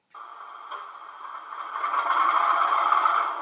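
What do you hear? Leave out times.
Howes sound decoder in a 7mm-scale Class 37 model playing the English Electric diesel engine starting up through the model's small speaker, with little bass.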